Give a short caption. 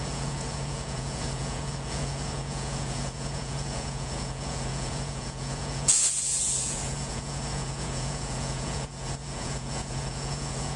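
Pacific Surfliner passenger train pulling in beside the platform and braking to a stop, with a burst of brake hiss and falling squealing tones as it slows.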